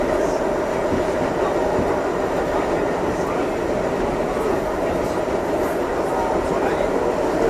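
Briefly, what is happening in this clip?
R68A subway train running through the tunnel, heard from inside the car as a steady rumble of wheels and motors on the rails.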